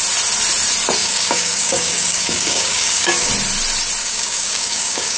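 Chopped onion and tomato frying in oil in a metal kadhai, sizzling steadily as the tomatoes are cooked down until soft. A wooden spatula stirring the pan gives irregular taps and scrapes against the metal, with the sharpest one near the end.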